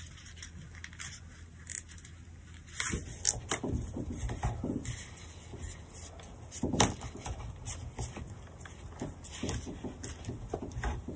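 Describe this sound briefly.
Sheet of paper being creased and handled by hand as a folded paper model: faint, scattered rustling and crinkling, with a few sharper crackles as folds are pressed.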